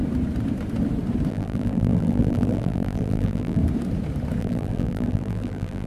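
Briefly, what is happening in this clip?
Steady rain against a window, heard from indoors, with a deep rumble underneath that swells and fades.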